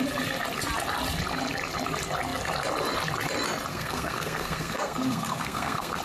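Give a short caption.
Coconut cream bubbling at a simmer in a pot, with a metal spoon stirring and clinking against the pot now and then.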